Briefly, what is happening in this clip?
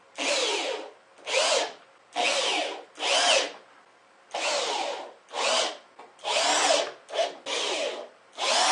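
Electric hand drill working into the plywood back of a wooden frame.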